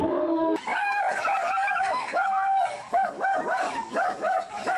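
Dog barking rapidly in high-pitched barks, about three a second, from about a second in.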